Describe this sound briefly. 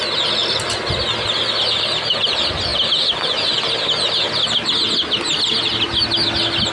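A brood of young Sonali chicks peeping continuously, many short high falling peeps overlapping, with a few louder ones standing out.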